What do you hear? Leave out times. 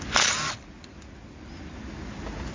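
A Bosch cordless driver spins panel screws out of the unit's sheet-metal casing.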